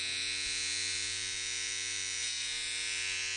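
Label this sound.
hair trimmer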